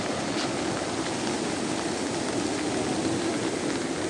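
Floodwater rushing steadily over a road causeway, a continuous churning rush with no breaks.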